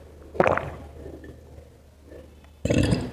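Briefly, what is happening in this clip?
A person gulping a drink from a glass jar.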